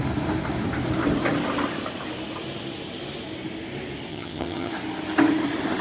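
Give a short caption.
Diesel demolition machinery running steadily while wreckage of the house is broken up, with irregular cracks and crunches of splintering debris.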